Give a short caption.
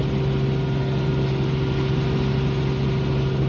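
Helicopter in flight: the steady drone of its engine and rotor, with a fast low throb underneath, holding even throughout.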